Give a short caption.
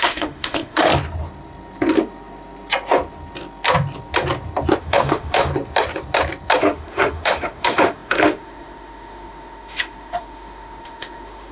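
Metal spatulas tapping and scraping on the steel freezing plate of an Ultratec ICR 2450 roll-ice-cream machine while the frozen ice cream layer is spread flat.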